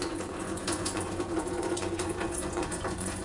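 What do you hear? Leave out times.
Water pouring in a steady stream from a Contigo travel water bottle into a stainless steel kitchen sink as the bottle is drained.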